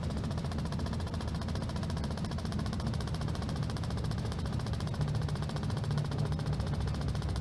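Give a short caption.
Powermatic Model 87 20-inch vertical metal-cutting band saw, driven by its 2 hp three-phase motor, running with no cut in low range while its hand-dial variable speed control is turned down.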